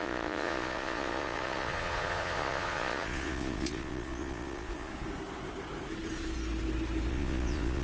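Land Rover Defender engine and road noise heard from inside the cab while driving, with a steady whine over it. The sound shifts abruptly about three seconds in, and a deeper rumble builds over the last two seconds.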